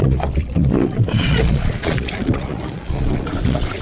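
Irregular knocks and clatter of fishing gear being handled against a boat's fiberglass gunwale and deck as a gaff is brought to a hooked fish.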